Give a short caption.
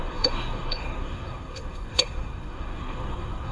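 Scattered light clicks and taps with some rubbing, a hand tool working against metal engine parts around a car's crankshaft pulley and oil pan.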